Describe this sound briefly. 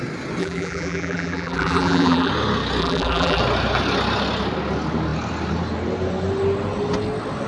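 Road traffic noise.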